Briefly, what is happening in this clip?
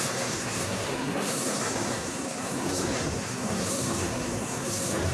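Double-stack intermodal container train's well cars rolling past at close range: a steady, loud rumble of steel wheels on rail, with repeated clacks as the wheel sets pass over the rail joints.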